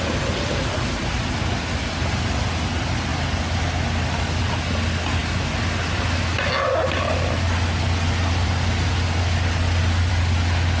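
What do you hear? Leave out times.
Metal tongs clinking and scraping against a frying pan as steaks are lifted out of their sauce.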